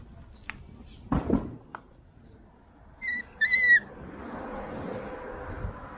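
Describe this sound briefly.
Puppies play-fighting: a brief scuffle.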